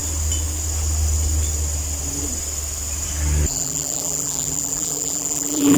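Low steady hum of the suction pump drawing stingless-bee honey from the hive's honey pots through a tube, cutting off abruptly about three and a half seconds in. Under it runs a steady high-pitched trill of crickets.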